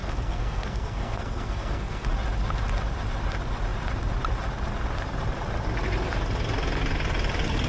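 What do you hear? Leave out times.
A BMW F15 X5 rolling slowly on asphalt, heard from a camera low beside a wheel: steady tyre and wind noise. The owner is trying to capture a rear grinding noise in it that has gone unfixed for about six months.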